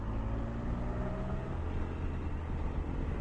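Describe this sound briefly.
Motorcycle engine running under way, its pitch repeatedly rising and falling with throttle and gear changes, over a steady rush of wind noise.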